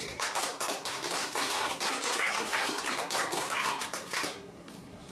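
Small audience applauding, a dense patter of hand claps that fades out about four seconds in.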